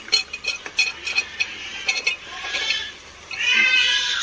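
Cubed potatoes and peas tipped from a steel bowl into a pressure cooker, giving a run of clinks and knocks against the metal over the first couple of seconds. Then, about three and a half seconds in, comes a loud, high, wavering squeal.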